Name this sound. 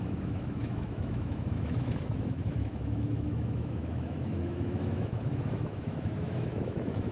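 vehicle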